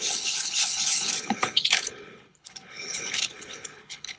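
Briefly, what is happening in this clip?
Irregular scratchy rubbing and rustling of paper and a plastic stencil being handled and pressed with the fingers on a craft mat, with a few sharp clicks and two short pauses.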